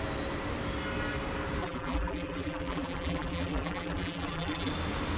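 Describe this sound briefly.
Steady city din from an elevated metro station: a low traffic rumble under a constant machinery hum.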